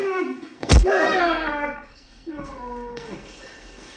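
A sharp thudding blow about a second in, with a person's pained cries and groans falling in pitch around it; a weaker groan near three seconds.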